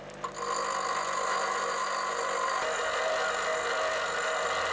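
Bench grinder running with a welded cobalt tool-bit tip pressed against the grinding wheel. The steady, ringing grinding sets in about half a second in and holds level as the edge is ground to a wedge for a lathe parting tool.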